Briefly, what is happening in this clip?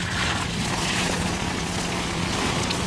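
Water from an open garden hose pouring and splashing onto leafy plants and soil, a steady hiss of running water at a strong flow.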